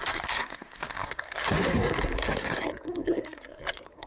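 Splashing of a person jumping feet-first into a swimming pool, then water churning and bubbling as the camera goes under the surface. The loudest, deepest surge of water comes a little under two seconds in and then eases off.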